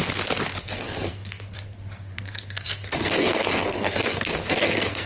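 Foil-lined chips packet crinkling and rustling as it is handled and a hand reaches into it, louder crinkling from about two and a half seconds in.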